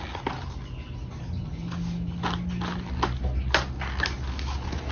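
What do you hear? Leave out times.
Plastic and cardboard toy packaging being handled and worked open by hand: scattered light clicks, crinkling and small tearing sounds.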